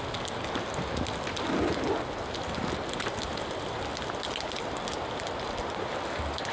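Small smoky campfire crackling faintly: sparse, irregular pops and ticks over a low hiss.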